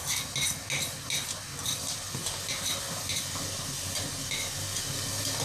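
Sliced onions frying in hot oil in a stainless steel pot: a faint sizzle with scattered sharp crackles and pops, irregular, about one or two a second.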